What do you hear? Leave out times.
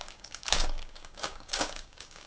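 Foil trading-card pack being torn open and its wrapper crinkled, in several short, sharp rustles.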